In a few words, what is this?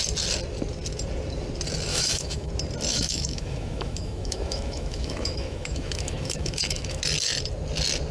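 carabiner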